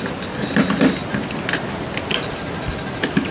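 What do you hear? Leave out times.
Small screwdriver clicking and scraping against the metal machine screws in a plastic pager housing as they are undone: a few scattered sharp ticks.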